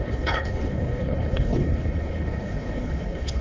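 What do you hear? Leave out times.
Steady low rumble through a helmet-mounted camera's microphone.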